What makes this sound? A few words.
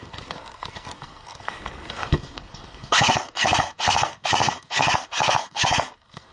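airsoft gun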